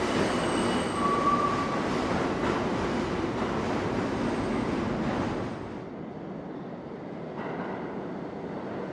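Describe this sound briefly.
New York City Subway 1 train pulling out around the tight curve of the South Ferry loop, rumbling loudly with brief wheel squeals.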